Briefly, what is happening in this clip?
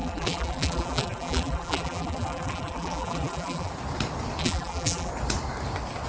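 Swiss Army knife blade splitting a small dry stick.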